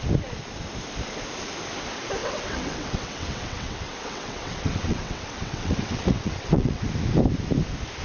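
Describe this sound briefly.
Ocean swell surging and breaking against rocks, with wind buffeting the microphone in irregular gusts.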